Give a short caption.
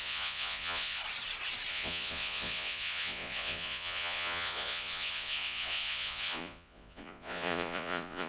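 A hand-held stone is rubbed rapidly back and forth across the machined face of an aluminium 5L40E transmission valve body, a steady rasping scrape as the surface is flat-sanded true.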